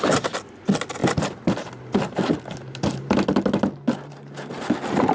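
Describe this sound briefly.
Cardboard hobby boxes being pulled out of their cardboard shipping case and set down on a table: an uneven run of thunks, knocks and cardboard scrapes.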